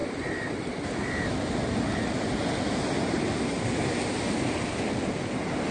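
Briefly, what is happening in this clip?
Sea surf breaking and washing over rocks along the shore: a steady, continuous rush of water that swells and churns.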